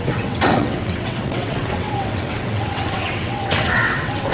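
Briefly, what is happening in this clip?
Horses' hooves knocking on the ground now and then, with faint bird calls.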